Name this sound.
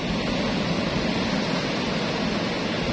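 wind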